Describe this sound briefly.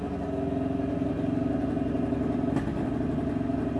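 2009 Harley-Davidson XR1200's air-cooled V-twin starting up and settling into a steady idle.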